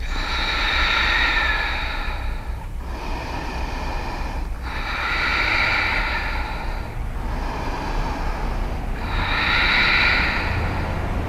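A yoga practitioner breathing slowly and audibly while holding a twisting standing pose: even, hissing breaths in and out, each lasting about two to three seconds.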